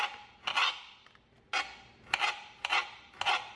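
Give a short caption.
Kitchen knife slicing small tomatoes, each cut ending in a sharp tap of the blade on the cutting board.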